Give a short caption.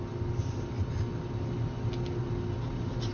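Paper trading cards being handled and slid against each other in a stack: soft rustling with a few light clicks and snaps.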